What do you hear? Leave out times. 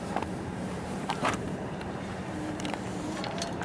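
Steady low hum of a rail depot yard, broken by a few sharp knocks.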